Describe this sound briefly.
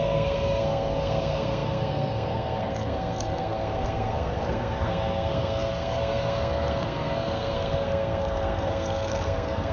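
Steady mechanical hum over a low rumble, unchanging throughout, with a few faint ticks scattered through it.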